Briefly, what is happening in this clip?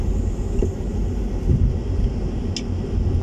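Low, steady rumble of a car driving over a rough, patched concrete road, with scattered light ticks.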